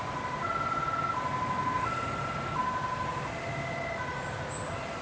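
Emergency vehicle's two-tone siren (German 'Martinshorn'), switching back and forth between a low and a high note about every three-quarters of a second, with a second siren at different pitches overlapping. It grows somewhat louder about half a second in, then eases back.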